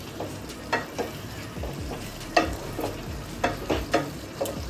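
A spatula stirring a thick vegetable curry in a non-stick kadai, scraping and knocking against the pan at an irregular rhythm of about one or two strokes a second.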